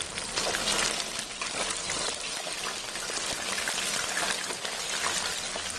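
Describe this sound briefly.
Two whole fish deep-frying in hot oil in a wok: a steady, dense sizzle with scattered louder pops and crackles as the oil bubbles hard around the fish, fried until golden.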